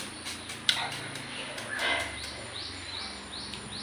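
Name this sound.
bird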